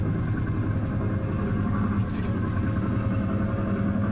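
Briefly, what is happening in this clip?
A steady mechanical drone, like a running motor, with a constant humming tone that stays at one pitch.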